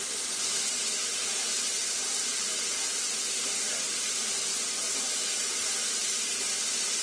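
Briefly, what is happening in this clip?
Peppercorn A1 Pacific steam locomotive standing at rest, hissing steam steadily.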